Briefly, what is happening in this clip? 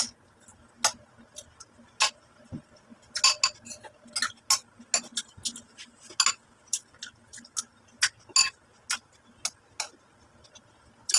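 A spoon clinking against a ceramic bowl of cornflakes and milk: many short, sharp clicks at irregular intervals, some louder than others.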